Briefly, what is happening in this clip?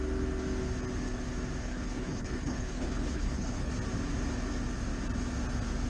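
A bass boat running on the river: its outboard motor drones steadily under a rush of wind and water noise on the boat-mounted microphone.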